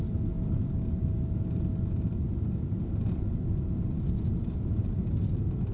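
Steady cabin roar inside a Boeing 777-300ER, heard at a window seat: its GE90-115B engines and the airflow past the fuselage during the descent to land. A faint steady high hum runs alongside and fades out about four and a half seconds in.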